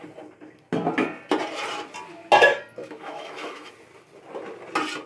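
Several sharp metal clinks and knocks against an aluminium cooking pot, the loudest about two and a half seconds in, with wet rustling between them as pieces of rohu fish are mixed by hand into thick masala.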